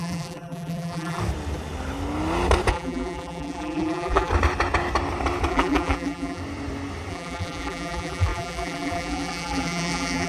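Off-road 4x4 engines revving, their pitch rising and falling, as the trucks push through mud. A run of sharp clicks comes about three seconds in and again around five seconds in.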